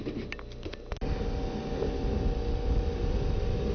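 A few sharp clicks and light clatter of small items being handled, then from about a second in a pressure washer running steadily: a loud, even drone with a steady hum, its spray washing down a plastic calf hutch.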